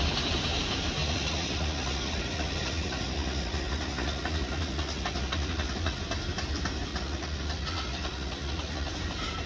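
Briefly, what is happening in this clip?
Union Pacific freight train's cars rolling past, a steady, loud rumble of steel wheels on rail.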